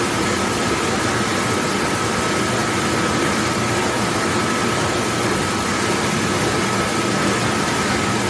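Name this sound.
dishwashing machine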